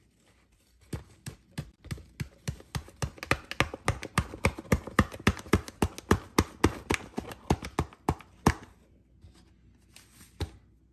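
A paper packet of corn flour being shaken and tapped over a plastic blender jug as the flour is poured in: a quick run of sharp crackles and taps, about four a second, for some seven seconds, then one more click near the end.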